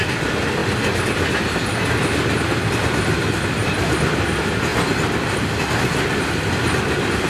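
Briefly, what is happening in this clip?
Loaded coal hopper wagons of a freight train rolling steadily past over a level crossing, a continuous loud rolling noise.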